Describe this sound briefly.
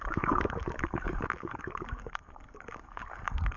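Water sloshing and gurgling against an underwater camera as the snorkeler swims, heard muffled, in irregular low surges, with a faint steady high-pitched whine.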